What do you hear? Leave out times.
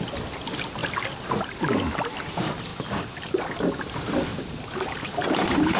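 Water splashing as a channel catfish thrashes at the surface beside the boat while it is hauled up on a line.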